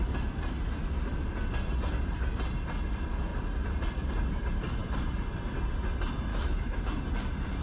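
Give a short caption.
Freight train of open gondola wagons and hopper cars rolling past, steel wheels clattering over the rail joints over a steady heavy rumble.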